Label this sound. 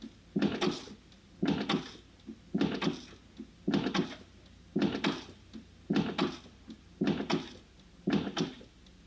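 clutch pedal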